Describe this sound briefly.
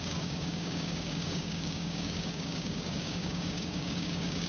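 Torrential rain on a car's roof and windshield, heard from inside the cabin while driving, as a steady dense hiss over a low steady hum of the car and its tyres on the flooded road.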